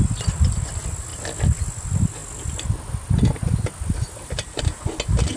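Hands working a long hex key on a chainsaw's screw: soft knocks and handling noise, with a few sharp metal clicks near the end. A steady high insect buzz runs behind it and cuts off about halfway through.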